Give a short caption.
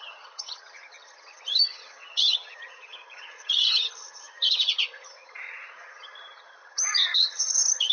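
Indian peafowl calling: loud, wailing, pitch-arching calls.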